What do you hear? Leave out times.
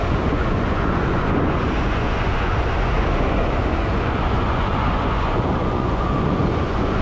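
Wind buffeting the microphone and tyre noise from a Dualtron X Limited electric scooter riding at speed, with a faint whine that drifts slowly up and down.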